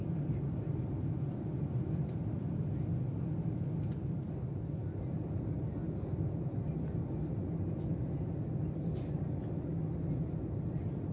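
Steady low drone inside the passenger cabin of a Boeing 747 in cruise, with a few faint clicks.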